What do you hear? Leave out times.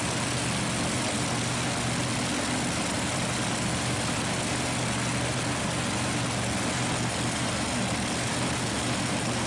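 Multi-engine modified pulling tractor's engines idling with a steady rumble.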